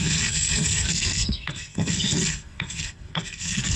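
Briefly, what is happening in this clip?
Stone pestle grinding rosemary needles and coarse sea salt in a granite mortar: a gritty scraping, coming and going in strokes, with a few sharp clicks.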